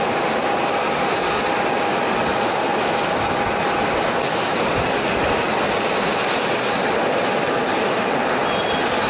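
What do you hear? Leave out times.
Four-engine Airbus A340-300's CFM56 jet engines running at low thrust as the airliner taxis.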